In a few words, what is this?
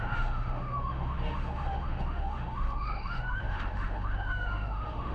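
siren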